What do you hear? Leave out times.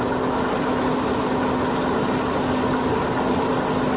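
Wood lathe running with a steady hum while a hand-held tool or abrasive is pressed against the spinning wooden workpiece, giving a continuous scraping of wood.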